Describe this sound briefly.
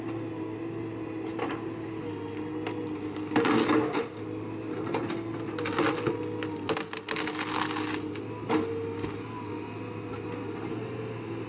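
A Caterpillar tracked excavator's diesel engine and hydraulics running steadily, the engine note shifting up and down, while its bucket snaps and splinters tree limbs and trunks in a series of sharp wooden cracks.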